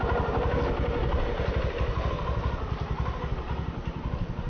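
Motorcycle engine running at idle, a rapid, even low pulsing that grows gradually quieter.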